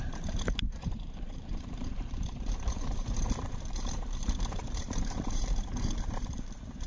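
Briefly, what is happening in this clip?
Wind rushing over the microphone during a fast bicycle ride.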